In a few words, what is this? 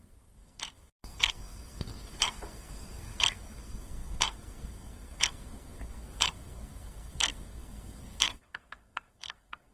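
clock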